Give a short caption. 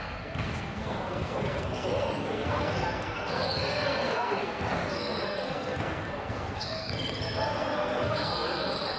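Indistinct voices talking and basketballs bouncing on a wooden court, echoing in a large sports hall.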